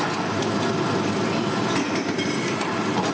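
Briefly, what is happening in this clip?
Machinery in a brass fittings factory running.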